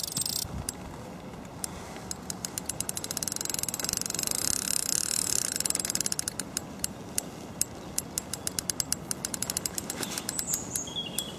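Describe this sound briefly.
Shimano Baitrunner DL2500FA spinning reel ticking in runs of rapid clicks as a hooked carp pulls line off the spool. Birds chirp briefly.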